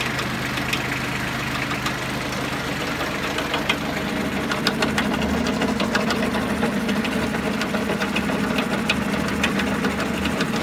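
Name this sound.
tractor engine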